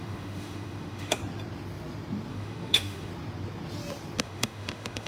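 Metal spoon and fork clinking against a ceramic plate while eating: a few separate sharp clinks, then a quick run of lighter taps near the end, over a steady low background hum.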